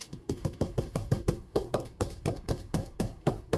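Fingers tapping rapidly on the foil-covered table around a clay-walled mold of freshly poured plaster of Paris, about six sharp taps a second, to shake air bubbles up to the surface of the wet plaster.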